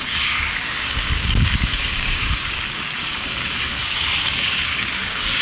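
Eggs sizzling as they are poured one at a time onto a hot flat-top griddle greased with bacon fat. The steady frying hiss swells as each egg goes down.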